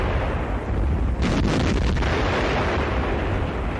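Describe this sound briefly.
Heavy artillery firing and shells exploding: four sudden heavy blasts, each trailing off in a long rumble.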